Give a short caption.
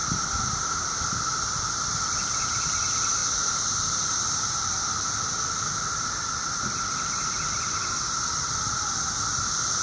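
Dense chorus of male 17-year periodical cicadas giving their mating call: a steady, overwhelming, high-pitched squeal with a lower steady drone beneath it, unbroken throughout.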